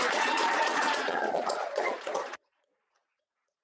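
Applause with some voices over it, cutting off abruptly just under two and a half seconds in.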